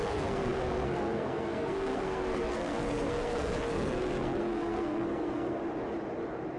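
Closed-wheel race cars racing past, a loud engine drone whose pitch slides slowly lower over several seconds. It cuts off abruptly near the end.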